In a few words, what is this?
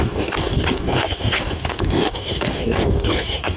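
footsteps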